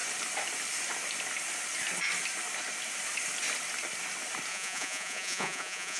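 Potato chunks deep-frying in a pot of hot oil: a steady sizzle with scattered crackles, one sharper pop a little past one and a half seconds in.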